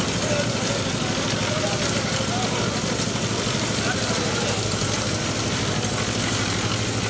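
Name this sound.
concrete mixer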